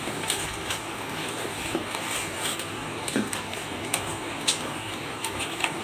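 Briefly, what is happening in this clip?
Unboxing handling noise: a cardboard box and a plastic bag crinkling, and plastic phone-holder parts clicking and knocking on a glass tabletop.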